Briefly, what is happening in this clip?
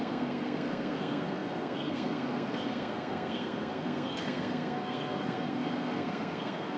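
Calcite grinding and screening plant machinery running: a steady, loud industrial din with a low hum.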